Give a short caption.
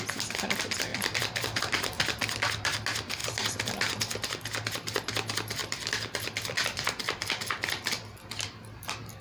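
A tarot deck being shuffled by hand.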